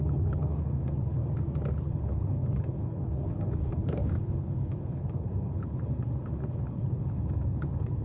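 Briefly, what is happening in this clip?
A 2011 NABI 40-SFW transit bus running under way: its Cummins ISL9 diesel and ZF Ecolife six-speed automatic transmission are heard pulling, the engine note climbing several times as the bus accelerates. Frequent small rattles and clicks come from the bus body.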